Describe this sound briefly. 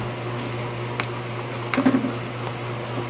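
A plastic spoon stirring a wet slime mixture in a plastic tub, with scattered light clicks and scrapes of the spoon against the tub, over a steady low hum from an electric fan.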